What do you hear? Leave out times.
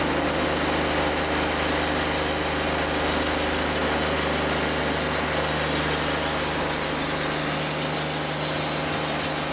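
Wood-Mizer portable bandsaw sawmill running steadily, its engine and band blade holding an even pitch.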